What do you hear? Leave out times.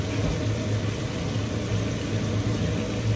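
Marinated lamb steaks sizzling in a pan on a gas hob, over a steady low hum.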